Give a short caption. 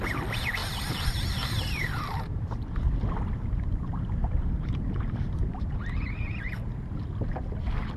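Wind buffeting the microphone and water sloshing against a fishing kayak's hull as a hooked hammerhead shark fights beside it.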